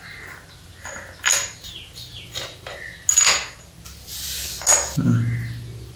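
Small metal clinks as nuts and a hand tool knock against the rusty finned head of an old single-cylinder air compressor while it is being unbolted: three sharp clinks with a short ring, the loudest in the middle, then a brief scrape and a low rub as the head is worked loose near the end.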